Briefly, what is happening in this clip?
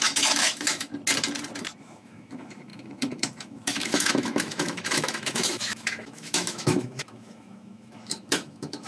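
Clicks, taps and rustling of computer cables and plastic connectors being handled, routed and plugged in against a metal PC case.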